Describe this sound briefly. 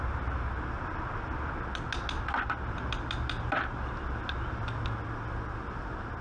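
Two-cavity tool-steel wad cutter bullet mold being worked open and tapped to free the cast bullets.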